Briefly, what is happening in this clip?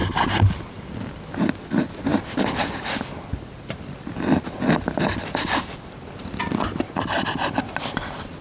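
Knife cutting a chorizo sausage on a wooden chopping board: irregular sharp taps of the blade striking the board, some in quick runs as the slices are diced, with soft cutting sounds between.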